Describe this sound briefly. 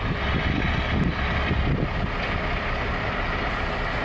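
Wheel loader's diesel engine running steadily close by.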